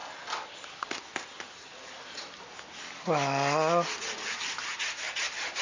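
Quick scrubbing strokes of painting on paper, several a second, in the latter half. A few light clicks come about half a second in.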